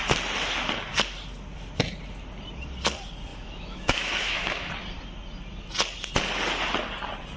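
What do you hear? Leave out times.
Homemade ten-shot sky shot, made from matchstick powder and small bijli crackers, firing its shots one after another.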